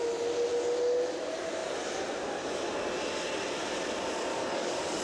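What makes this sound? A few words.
jet engine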